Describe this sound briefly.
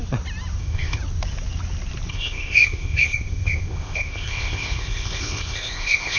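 A bird calling in short, falling chirps.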